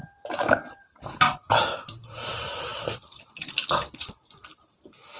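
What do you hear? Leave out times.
Eating pakhal (rice in water) by hand from a steel bowl. Slurping from the bowl comes first.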